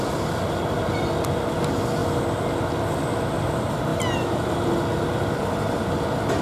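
A domestic cat gives one short meow that falls in pitch, about halfway through, over a steady low rumble of distant traffic.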